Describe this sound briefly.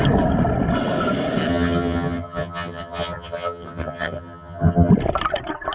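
A diver breathing through an Atomic scuba regulator underwater: each exhale is a loud burst of rumbling, gurgling bubbles, and some breaths carry a short high hiss from the regulator.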